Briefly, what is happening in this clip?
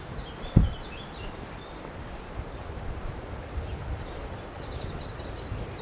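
Outdoor rural background with a steady faint hiss and songbirds chirping.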